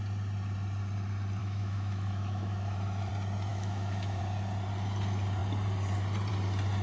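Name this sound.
tractor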